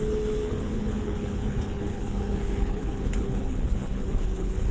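Bus engine and drivetrain running on the move: a steady drone with a faint held whine over it.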